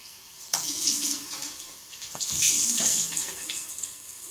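Water splashing from cupped hands onto the face over a bathroom washbasin, in two bouts: about a second in and again just past halfway.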